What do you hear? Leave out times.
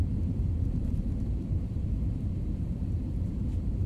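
Airliner cabin noise on approach to landing, heard from a window seat.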